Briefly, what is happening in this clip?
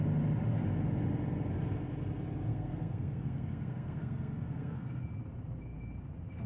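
Engine and road noise of a city route bus heard from inside while driving.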